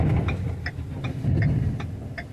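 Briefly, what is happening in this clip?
Ford F-450 truck engine heard from inside the cab while driving.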